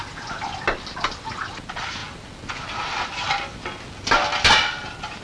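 Light scrapes and clicks of a hand brush sweeping debris into a metal dustpan over a metal bucket, with two louder knocks about four seconds in, the second one ringing briefly.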